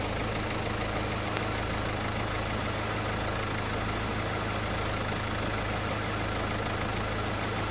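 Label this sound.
car engine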